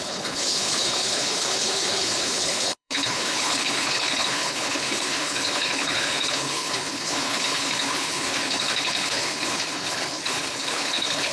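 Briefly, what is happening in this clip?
Rotary PET bottle filling and capping machine running.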